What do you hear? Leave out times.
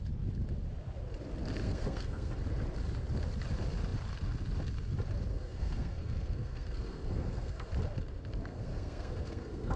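Wind buffeting the microphone: a loud, rough low rumble with a wavering whistle.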